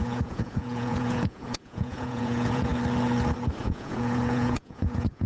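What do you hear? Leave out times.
A stylus tapping and sliding on a screen while words are handwritten, many short clicks, over a steady low electrical hum.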